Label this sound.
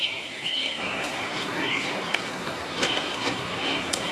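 birds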